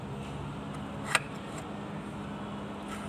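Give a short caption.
Propeller shaft being worked by hand at its housing: a few sharp metal clicks and knocks.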